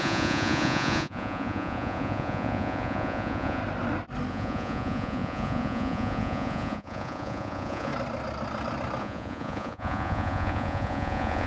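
Engines of silage-harvest machinery, a Claas Jaguar forage harvester and farm tractors, running. The sound cuts abruptly from one machine to the next about every three seconds, and the last one carries a steady hum.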